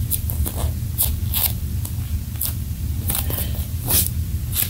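Fingers squeezing and rubbing a soft foam squishy toy close to the microphone: irregular scratchy clicks and rustles, roughly two a second, over a steady low hum.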